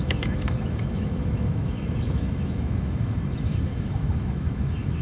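Outdoor waterside ambience: a steady low rumble with a constant high-pitched insect drone over it, a few sharp clicks just after the start and faint bird chirps now and then.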